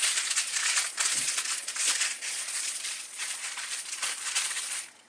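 Small plastic bags of diamond painting drills crinkling and crackling as they are handled, stopping shortly before the end.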